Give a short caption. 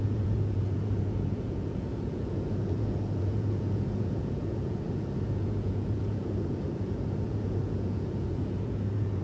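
Airliner cabin noise in flight: a steady, fairly loud drone of engines and rushing air, with a strong low hum.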